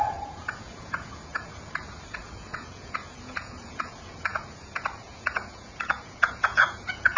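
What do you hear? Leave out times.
Caged partridge calling. A few short two-part clucks come first.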